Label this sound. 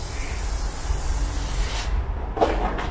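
spray can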